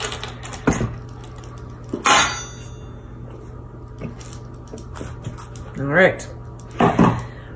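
Small rock tumbler barrel being opened by hand: its metal lid and inner seal click and knock against the barrel. The loudest is a sharp metallic clink about two seconds in, with a short ring.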